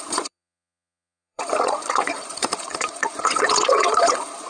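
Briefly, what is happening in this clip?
Underwater ambience picked up by a camera below the surface: a steady watery hiss with scattered sharp clicks.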